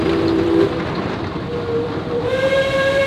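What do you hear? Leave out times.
Steam locomotive whistles.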